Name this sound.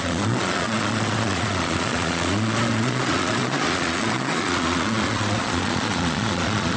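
car engine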